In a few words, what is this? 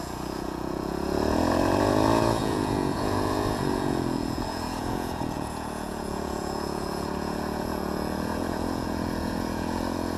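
motorcycle engine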